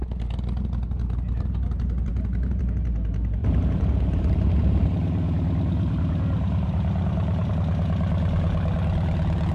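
Hot rod engines idling with a steady low rumble as show cars roll slowly past. About a third of the way in the sound switches abruptly to a louder, open-engine hot rod, and near the end it drops to a quieter car.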